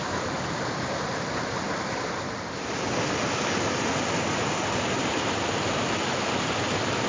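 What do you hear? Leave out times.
Waterfall spilling over rock ledges into a pool.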